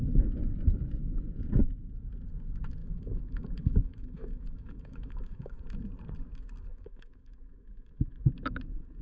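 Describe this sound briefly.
Muffled underwater sound picked up by a diving camera.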